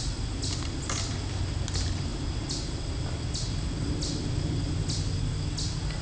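Insects chirping in a regular rhythm, a little more than once a second, over a steady low rumble. Near the end the rumble cuts out and a different sound with a few steady tones takes over briefly.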